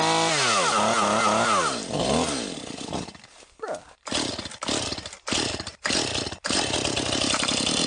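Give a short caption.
Two-stroke Stihl chainsaw revving and cutting through a thick fallen tree trunk, its engine pitch rising and falling as the chain bogs in the wood.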